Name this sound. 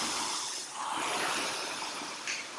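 rowing machine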